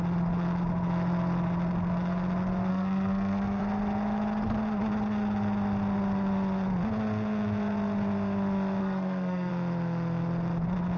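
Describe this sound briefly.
Suzuki GSX-R1000's inline-four engine running under way through corners, its pitch sagging and climbing with the throttle.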